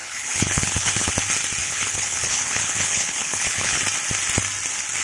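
Cauliflower florets sizzling and crackling in hot oil in a kadai as they are stirred with a metal spatula. The crackling sets in about half a second in.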